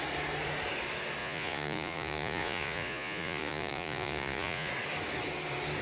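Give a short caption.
Cordless stick vacuum cleaner switching on.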